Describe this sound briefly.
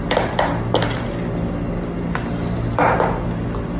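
A metal spoon clicking and tapping against a plastic tub as thick açaí is stirred and scooped. There are about eight sharp clicks at uneven intervals.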